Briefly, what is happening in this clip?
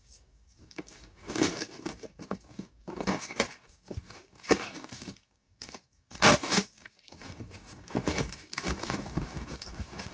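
Clear plastic wrapping crinkling and rustling as parts are lifted out of a cardboard box and unwrapped. It comes in irregular bursts with short pauses and some sharper crackles.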